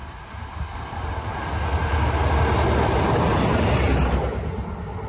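Electric locomotive running light, with no train behind it, passing at speed. The rumble of its wheels on the rails swells to a peak about three and a half seconds in, then fades quickly as it goes by.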